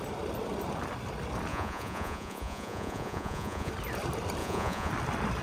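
Steady rush of wind and road noise from riding a motor scooter along a narrow paved road, with the scooter running underneath.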